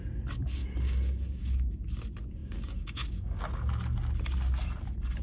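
Plastic straw and iced-drink cup being handled: irregular scraping and clicking as the straw is worked into the plastic lid, with two stretches of low rumble.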